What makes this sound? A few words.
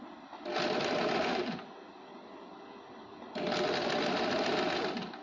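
sewing machine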